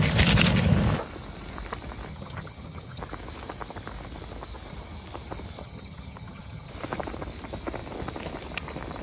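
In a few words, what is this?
cricket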